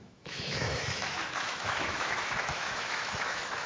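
Audience applauding, starting about half a second in and going on steadily.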